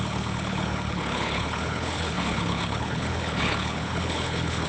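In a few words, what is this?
backhoe loader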